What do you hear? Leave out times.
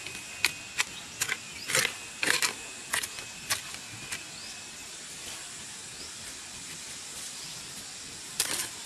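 Wooden-handled hand hoe chopping into garden soil and weeds.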